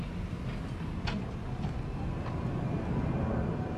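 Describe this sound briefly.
Yale NR035A3 electric stand-up reach truck driving on asphalt: a steady mechanical run over a low rumble, with a few sharp clicks.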